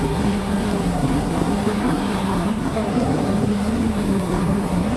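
Aircraft engine noise, a steady loud rumble.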